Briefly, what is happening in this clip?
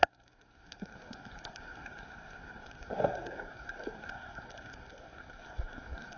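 Muffled underwater water noise from a submerged camera.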